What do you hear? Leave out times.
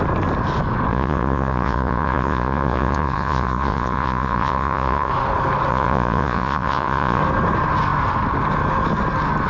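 Onewheel XR electric board's hub motor whining as it rides along, its pitch wavering slightly with speed. Over it is a steady rumble of wind on the microphone.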